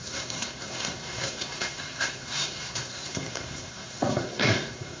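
Kitchen scissors snipping through parchment paper between raw beef patties, with light paper rustling. A louder knock comes about two-thirds of the way through.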